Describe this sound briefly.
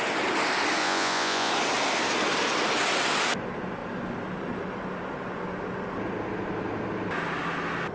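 Steady rushing water of a mountain stream, a loud even hiss.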